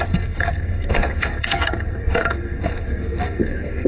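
Firefighter's turnout gear and breathing apparatus clinking and rattling, with a quick string of sharp clicks and knocks in the first couple of seconds and another knock near the end, over a steady low rumble of engine noise.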